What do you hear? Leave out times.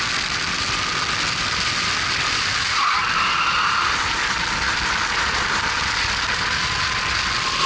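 Racing kart's Honda GX270 single-cylinder four-stroke engine running hard.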